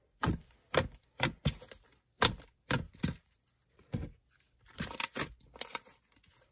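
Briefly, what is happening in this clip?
Hands squishing, pressing and stretching a soft clay slime, making irregular sticky crackles, clicks and tearing sounds in short clusters.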